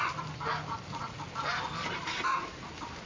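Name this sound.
chicken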